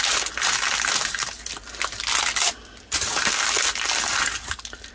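Plastic packaging crinkling as a small bag of beads is handled, in two stretches with a short pause about three seconds in.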